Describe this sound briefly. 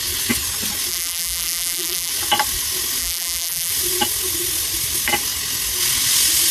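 Gas welding torch flame hissing steadily as filler rod is melted into an aluminum motorcycle engine case, with scattered small crackles.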